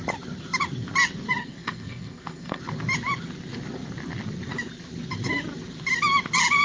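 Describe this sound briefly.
Saint Bernard puppies growling low while playing tug of war over a toy, with clusters of short, high squeaks.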